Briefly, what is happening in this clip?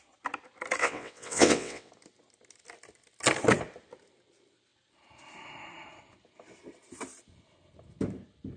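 Old silicone sealant and a siliconed-on plastic plate being pulled and torn off a fiberglass RV roof by hand: irregular tearing and scraping bursts, one after another.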